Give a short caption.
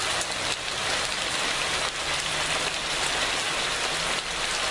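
Steady rain with a dense patter of drops.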